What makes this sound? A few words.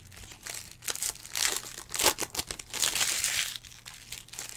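card pack wrapper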